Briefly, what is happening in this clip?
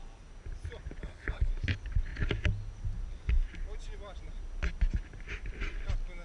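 A man's voice, indistinct.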